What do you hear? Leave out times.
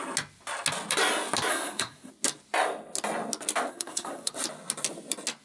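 Small magnetic balls clicking and snapping together as they are set into rows and blocks by hand, in quick irregular ticks.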